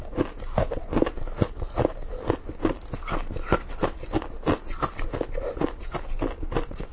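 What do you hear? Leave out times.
Frost ice with buckwheat being bitten and chewed: a dense run of rapid crunching and crackling.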